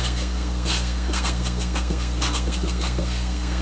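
Felt-tip marker writing on paper: a quick, irregular run of short pen strokes, over a steady low electrical hum.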